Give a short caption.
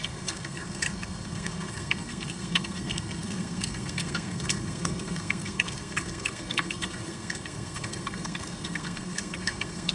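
Badgers eating: an irregular run of small crunching and clicking sounds of chewing, over a steady low hum.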